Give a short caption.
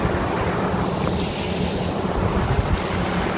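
Wind blowing across the microphone: a steady rushing noise with a low, uneven rumble.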